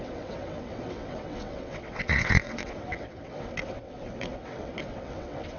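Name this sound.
glass bowl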